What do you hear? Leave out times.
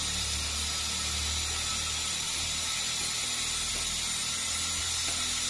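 Pleated mosquito net mesh being slid open and shut along its track by hand: a steady hiss that comes and goes in three long stretches.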